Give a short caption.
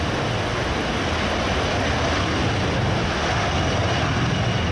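Boeing 737-400 jet engines (CFM56 turbofans) whining steadily at taxi power.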